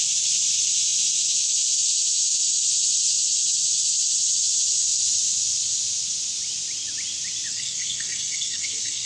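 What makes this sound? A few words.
insects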